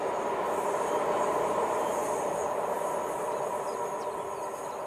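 Freight train of open wagons behind a class 123 electric locomotive rolling away along the track: a steady rumble of wheels on rail that slowly fades as it recedes.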